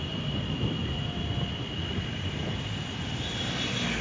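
Steady rumble of a vehicle moving slowly in traffic, heard from on board, with a thin, steady high-pitched whine over it. A second high tone joins near the end.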